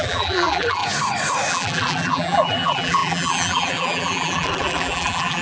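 Loud, dense, distorted soundscape with a fast siren-like warble and gliding tones, a sound-design portrayal of sensory overload in a busy shopping centre.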